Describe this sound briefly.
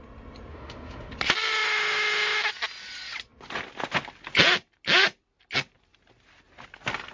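Cordless hammer drill running in hammer mode, boring into a concrete block wall in two bursts of a steady whine.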